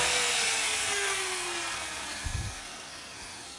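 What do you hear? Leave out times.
Compact trim router cutting a 5 mm groove along the edge of a wooden board, its motor tone wavering under load.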